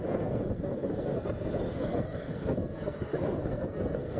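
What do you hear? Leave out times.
A motorcycle running through city traffic, its engine and the wind on the microphone making a steady rush.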